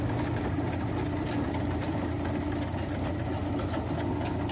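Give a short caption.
Tractor engine running steadily under load while pulling a potato digger, with a constant clatter and rattle from the digger working through the soil.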